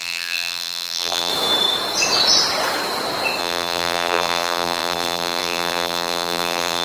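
Jungle wildlife ambience: a steady high insect drone and scattered short bird chirps over a rushing, water-like hiss that swells in about a second in.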